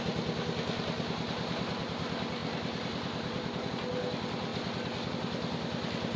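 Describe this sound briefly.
A belt-driven bakso meatball grinding machine runs steadily. Its drive motor and pulleys give a continuous mechanical hum with a rapid, even beat.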